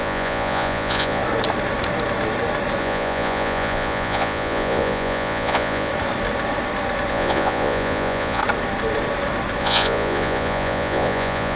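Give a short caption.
Computer mouse clicking now and then, about ten clicks, some in quick double-click pairs, over a steady faint background hum.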